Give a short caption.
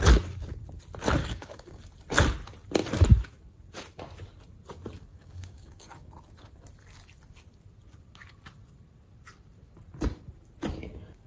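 Slime being squeezed, stretched and pulled out of a silicone ice-cube tray by hand, giving irregular sticky clicks and crackles.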